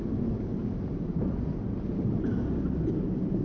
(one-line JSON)
{"title": "Kostel svatého Ignáce Velikonoční mše - Easter Mass, people leaving the church", "date": "2013-03-28 19:19:00", "description": "The end of a worship in the church of Saint Ignatius at the Charles Square. Last evening before Easter during the Mass the bells sounds and after they get silent -\"fly to Rome\". The sound of bells until the Great Friday vigilia is replaced by clappers and rattles. During the Mass celebrated by the Jesuits, whom the church belongs was rattling discreetly suggested by two boys rhythmically klicking during the procession to the altar.", "latitude": "50.08", "longitude": "14.42", "altitude": "217", "timezone": "Europe/Prague"}